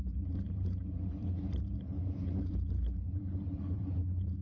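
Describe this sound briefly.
Wind buffeting and road rumble heard on a bike-mounted action camera while an e-bike rides along, with scattered knocks from bumps. Late on, a whine of several tones climbs steadily in pitch, like an electric motor speeding up.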